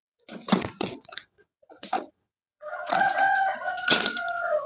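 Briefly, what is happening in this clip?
Clattering knocks of rabbits being handled and set into plastic baskets, with scrabbling against the plastic.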